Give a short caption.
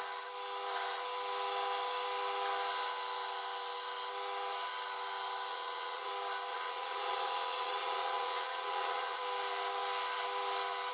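Benchtop belt sander running steadily while a wooden axe handle is pressed against its abrasive belt and shaped: a steady motor hum with a slight regular pulse under the even hiss of the belt sanding the wood.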